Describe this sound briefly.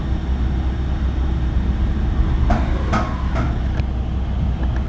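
Haas VF-4 CNC vertical mill running dry, with no coolant, under a steady low machine hum.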